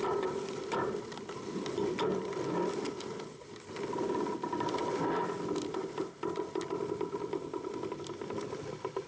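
A test rig twisting a large coiled steel expansion spring, giving a steady mechanical whirring with rapid fine clicking; it dips briefly about three and a half seconds in.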